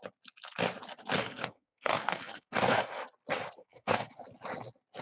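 Clear plastic packaging bag crinkling and rustling as it is handled and pulled open, in a string of irregular bursts, loudest about three seconds in.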